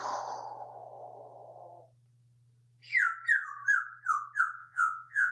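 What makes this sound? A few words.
parrot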